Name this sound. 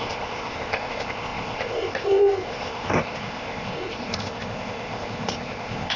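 handling clicks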